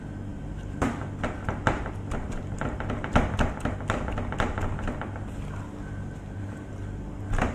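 Plastic-gloved hand rubbing oil into raw, flattened chicken on a metal baking tray: a quick run of wet slaps and plastic crinkles from about a half to five seconds in, and one more near the end.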